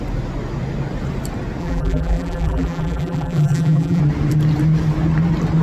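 A car engine running in a concrete parking garage: a low rumble, with a steady hum that grows louder through the second half as the vehicle nears.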